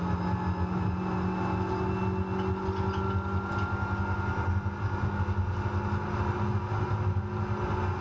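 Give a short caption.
Renault Clio Cup race car's engine heard from inside the cockpit, held at steady high revs along a straight.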